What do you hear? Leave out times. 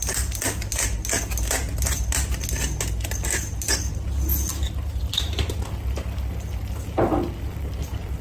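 Hand-twisted black pepper grinder cranked over a frying pan.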